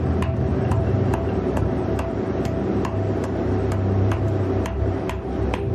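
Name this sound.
hammer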